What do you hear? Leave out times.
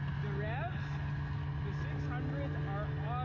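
A 2005 snowmobile's engine running under way.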